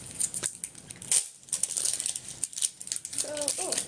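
Plastic wrapping of an L.O.L. Surprise toy ball crinkling and crackling in rapid small clicks as it is handled and peeled open.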